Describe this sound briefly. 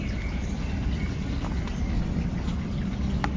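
Light rain falling on garden foliage, a steady soft hiss with scattered sharp ticks of drops dripping off wet leaves.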